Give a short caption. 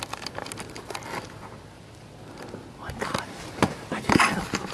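Close, dry crinkling and rustling in two irregular spells of crackles, mixed with soft whispering.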